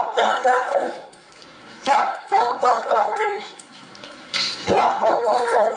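A dog barking in three bursts of several quick barks each, the bursts about two seconds apart.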